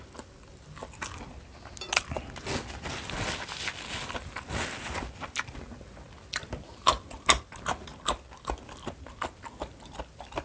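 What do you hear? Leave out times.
Close-miked chewing and crunching of food.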